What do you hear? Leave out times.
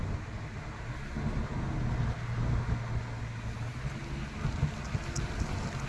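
A car driving on a wet road, heard from inside the cabin.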